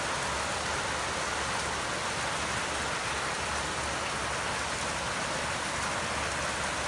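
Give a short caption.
Steady rain from a summer thunderstorm falling and hitting surfaces.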